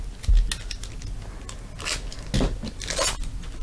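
A trading card pack wrapper being torn open and crinkled. There are a few short rips and crackles, mostly in the second half, the loudest about two and a half seconds in.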